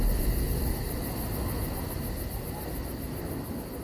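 Tail of the intro soundtrack fading out: a low rumble dies away early on under a fast, evenly pulsing high-pitched chirping that sounds like insects, all growing steadily fainter.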